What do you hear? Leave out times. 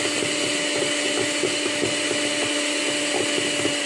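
Electric hand mixer running at a steady hum, its twin wire beaters whipping cream that is beginning to stiffen and set.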